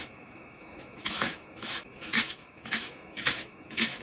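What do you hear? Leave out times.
Kitchen knife cutting a green pepper on a wooden cutting board: a string of sharp taps as the blade strikes the board.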